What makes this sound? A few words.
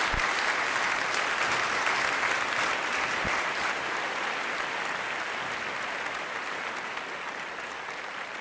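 applause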